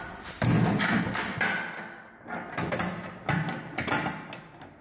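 The metal rear engine-access door of a Bobcat 642 skid steer being worked and banged against its frame and latch: a string of irregular sharp clanks and thumps.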